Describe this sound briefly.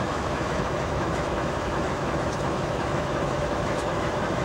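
GE Dash 9-40CW diesel-electric locomotive running steadily at close range: an even, unbroken engine drone with a faint steady hum in it.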